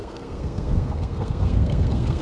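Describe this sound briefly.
Wind buffeting the microphone and choppy sea water washing around a boat under way, over a steady low drone from the boat's motor.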